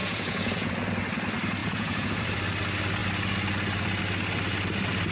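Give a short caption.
Stels ATV 800 quad bike engine running as the ATV wades through a river.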